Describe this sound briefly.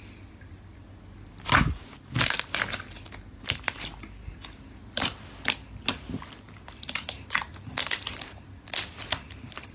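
Glossy blue slime being pressed, poked and folded by hand against a tabletop, giving a run of sharp irregular clicks and pops.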